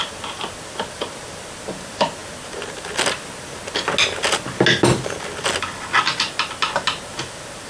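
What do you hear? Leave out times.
Scattered metallic clicks and taps of a screwdriver and Allen key working screws between the pulleys of an Emco Unimat SL lathe motor, as the motor is freed from its cast mounting bracket.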